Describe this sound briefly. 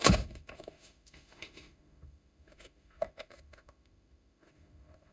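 Clear plastic film being peeled off a plastic gummy-candy tray.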